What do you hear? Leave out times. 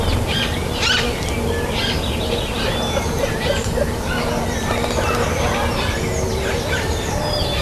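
Backyard birds calling.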